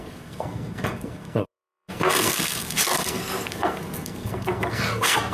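A few short sounds of a door and steps, then several brief rips and rustles of paper sugar packets being torn open and handled at a table.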